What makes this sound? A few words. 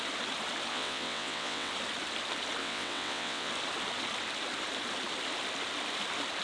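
running water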